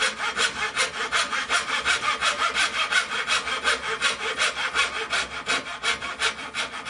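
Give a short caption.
Thin-bladed hand frame saw cutting walnut at a hand-cut dovetail joint, in rapid, even strokes.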